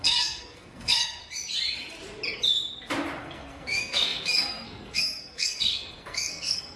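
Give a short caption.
African grey parrot chirping and whistling in a quick run of short calls and pitch glides.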